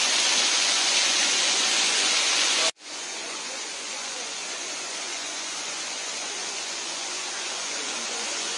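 Steady rush of falling water, as from a waterfall or cascade. It breaks off sharply about two and a half seconds in and resumes a little softer.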